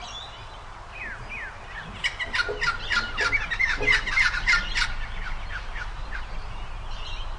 Melbourne General Cemetery, a weekday afternoon
A stereo recording of a weekday afternoon at Melbourne General Cemetery (Victoria, Australia), in the suburb of Carlton North or Princes Hill. There are some birds, a plane flying overhead. It was recorded using a Sony PCM-D50's built-in stereo microphones and has had light noise reduction applied (De-Wind, RX8).
This recording was taken in August 2021 on unceded Wurundjeri land, which belongs to the Woi Wurrung people of the Eastern Kulin nations. I acknowledge their sovereignty and pay my respects to their elders and all First Nations people.
wurundjeri, narrm, atmos, woi-wurrung, naarm, australia, ambiance, city, field-recording, ambience, melbourne, carlton, cemetery